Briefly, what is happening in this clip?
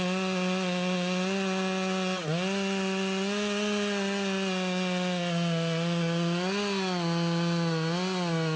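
Two-stroke Stihl chainsaw at full throttle, cutting through a teak trunk on the felling cut.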